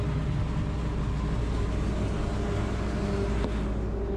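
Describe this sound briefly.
Farm machinery running steadily, in three stretches that cut abruptly into one another. First a forage wagon's beaters and cross auger unloading chopped corn silage.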